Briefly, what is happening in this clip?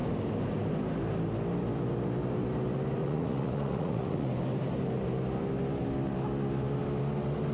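Racing mini bike's small engine running hard under load, its pitch rising and falling again and again as the rider accelerates and backs off through the corners.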